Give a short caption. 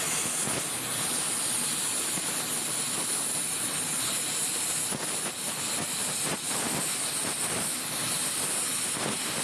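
Gas brazing torch flame hissing steadily as it heats a steel sugar-cane shredder hammer to braze TufCote hardfacing onto its edges.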